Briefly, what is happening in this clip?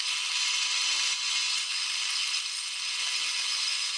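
Metal lathe running with a steady high hum made of many tones, while the cutting tool turns a brass ring blank.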